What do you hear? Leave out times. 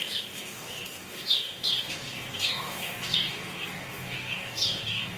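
Small birds chirping again and again, quick high chirps that drop in pitch, over a steady low hum.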